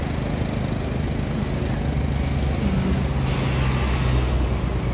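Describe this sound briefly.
Car engine and road noise heard from inside a moving car's cabin.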